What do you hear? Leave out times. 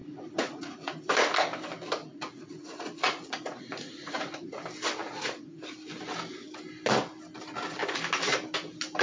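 Plastic blister and cardboard packaging of an action figure being handled and pulled open: irregular crinkles, crackles and clicks, over a faint steady hum.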